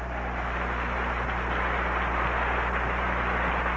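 Audience applause, a steady, even clatter that swells a little in the first second and then holds, over a low steady hum.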